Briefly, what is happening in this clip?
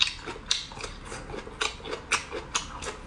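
A person biting and chewing bamboo shoots.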